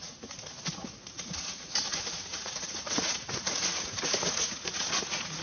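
Goats' hooves and footsteps crunching and rustling through dry fallen oak leaves, a dense crackle that gets louder about two seconds in as a goat comes up close.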